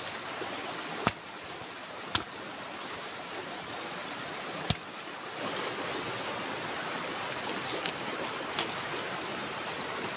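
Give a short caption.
Steady rush of a shallow, rocky river.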